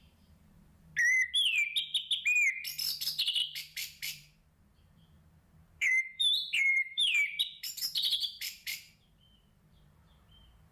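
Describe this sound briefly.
Orange-headed thrush singing loudly in short phrases of fast whistled notes that glide up and down.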